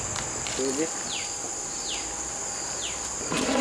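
A steady high-pitched insect drone with three short descending bird whistles, evenly spaced under a second apart. Near the end a louder, noisy sound starts.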